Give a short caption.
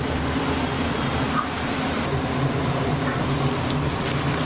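Steady roar of a restaurant's high-powered gas wok burner and kitchen ventilation, with a low hum.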